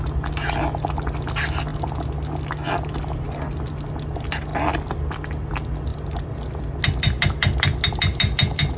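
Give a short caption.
Thick creamy soup bubbling and popping as it simmers in a skillet, over a steady low hum.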